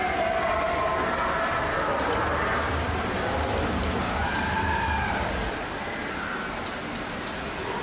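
Overlapping long, wavering howls that rise and fall in pitch, staged as Sasquatch calls, over a low rumble that drops away about five and a half seconds in.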